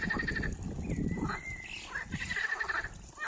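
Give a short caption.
A chorus of European green frogs (water frogs) croaking.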